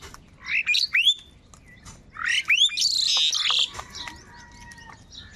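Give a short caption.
A flock of house crows cawing while squabbling over scattered food: many short caws in quick, irregular clusters, often several birds at once, with brief lulls between.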